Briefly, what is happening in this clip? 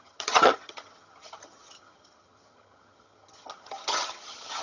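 Paper packet of sanitizer crystals being torn open and crinkled, with scattered clicks and taps as the powder is measured into a plastic bucket.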